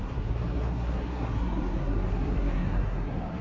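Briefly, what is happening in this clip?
Road traffic.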